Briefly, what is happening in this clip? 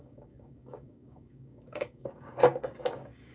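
Metal tweezers and a wire clicking and scraping against a filament dryer's plastic housing and heater while a fan wire is being attached: a handful of short, sharp clicks.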